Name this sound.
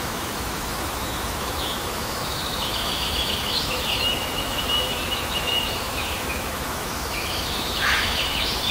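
bird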